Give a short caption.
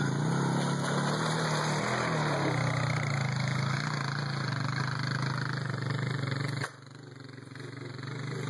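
Quad bike (ATV) engine running, its note rising and falling as it is ridden.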